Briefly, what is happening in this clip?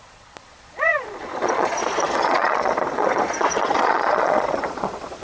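Mountain bike rolling down a wooden plank ramp.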